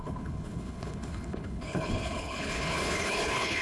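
A few light clicks, then a cordless drill-driver starts about two seconds in, its motor whine rising in pitch and getting louder before holding steady as it drives a screw into the top of a wooden cabinet.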